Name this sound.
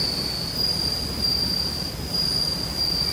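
insect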